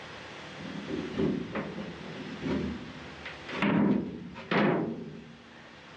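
Wooden board being knocked and banged into place inside a barge's steel engine room: a few light knocks, then two loud bangs about a second apart, each with a short ringing tail.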